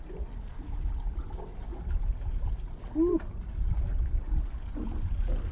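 Water lapping and trickling against the hull of a small aluminium boat, over a steady low rumble, with a brief pitched tone about three and a half seconds in.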